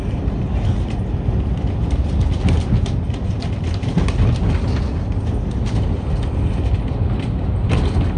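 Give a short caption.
Duquesne Incline funicular car riding up its track: a steady low rumble with occasional sharp clicks and creaks.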